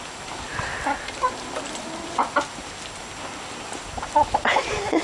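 Domestic hens clucking softly while they feed, with a quick run of short, sharp sounds about four seconds in.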